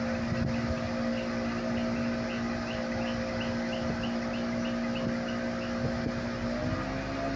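Riverboat engine running steadily, its pitch stepping up a little about three-quarters of the way through as the revs rise. A run of short high chirps repeats a couple of times a second over the middle.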